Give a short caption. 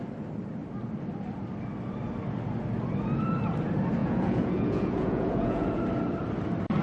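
Viper wooden roller coaster train rumbling and clattering along its wooden track, with riders' screams rising and falling over the noise.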